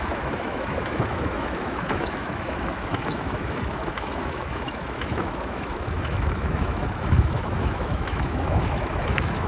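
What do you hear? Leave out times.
Bicycle riding on a paved road, heard from a handlebar-mounted camera: a steady rush of tyre and air noise with many small clicks and rattles.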